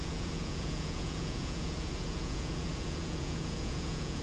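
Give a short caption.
Helicopter in flight: the rotor and turbine engine run steadily as a loud, even low drone, with a thin high whine above it.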